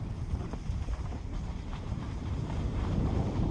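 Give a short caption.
Wind buffeting a helmet-mounted camera's microphone while a mountain bike rolls down a rough forest dirt trail, with scattered clicks and rattles from the bike over the bumps.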